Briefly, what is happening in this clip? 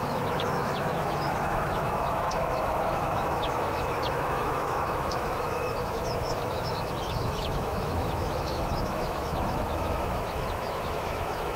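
Boeing 737-800's jet engines running, a steady faint rumble and hiss with many short, high chirps over it.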